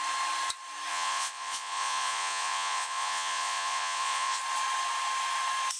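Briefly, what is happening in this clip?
Plasma cutter cutting through a steel tube: a loud, steady hiss of air and arc with a hum under it. It stops and restarts several times.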